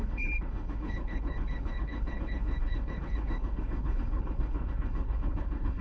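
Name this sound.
warning buzzer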